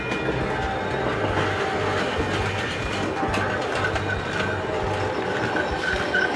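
Toy freight train running along its track with a steady clatter, setting off just after refuelling.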